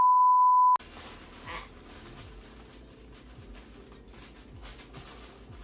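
A loud, steady beep lasting about a second, then aluminium foil crinkling and crackling as it is pressed down over a baking dish.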